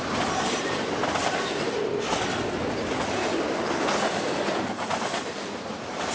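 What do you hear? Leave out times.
Double-stack intermodal freight cars rolling past close by: a steady loud rumble of wheels on rail with a recurring clickety-clack as wheel sets pass over the track.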